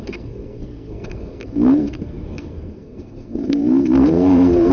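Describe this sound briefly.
Motocross bike engine on the move.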